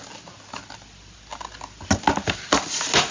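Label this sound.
book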